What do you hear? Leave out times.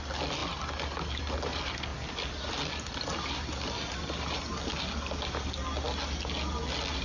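Fingers rubbing and stirring black pepper seeds in water inside a plastic colander, a continuous run of small irregular clicks and swishes as the pulp is scrubbed off the seeds.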